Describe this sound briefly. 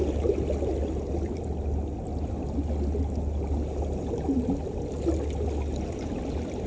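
Underwater river soundscape: a steady low rumble under an even wash of flowing, churning water.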